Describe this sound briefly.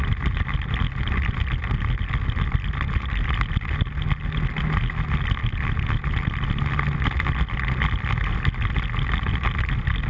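ATV engine running steadily at trail speed, its note rising and falling a little with the throttle, over the rumble of tyres on a gravel dirt track.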